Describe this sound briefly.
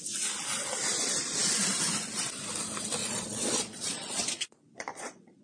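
Adhesive tape being peeled and pulled along a lathe carriage: a few short rips.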